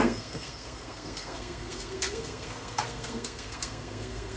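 A single thump as a dough ball is pressed down by hand onto a marble rolling stone, followed by a few light clicks. A low, wavering call runs in the background through the middle.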